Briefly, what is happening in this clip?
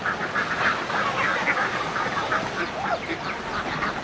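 A dense, continuous chorus of many short, overlapping animal calls that packs the whole stretch without a break.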